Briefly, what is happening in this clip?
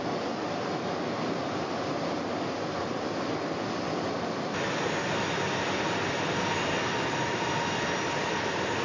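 A-10 Thunderbolt II's twin TF34 turbofan engines running on the ground.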